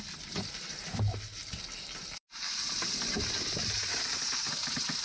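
Trout frying in a pan of hot oil, a steady sizzle that starts after a cut about two and a half seconds in. Before it, a few scattered knocks, the loudest a little over a second in.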